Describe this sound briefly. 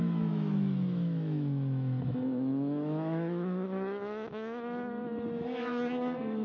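Yamaha MT-09 three-cylinder engine through an aftermarket exhaust without its dB killer, revving hard under riding.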